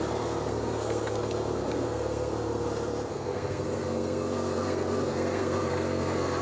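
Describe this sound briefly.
Dual-sport motorcycle engine running as it is ridden up a gravel track, heard from on the bike, its note shifting a few times as it changes speed, with rough road and wind noise underneath.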